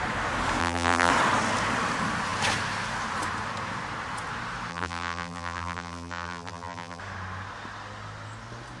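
Vehicle noise from road traffic, swelling about one and a half seconds in and then fading slowly away over a low steady hum.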